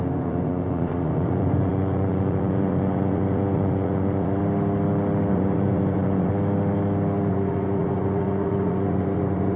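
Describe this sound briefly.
Engine of a BAD-12 Gyrotrainer cabin gyroplane running steadily in flight, heard from inside the cabin.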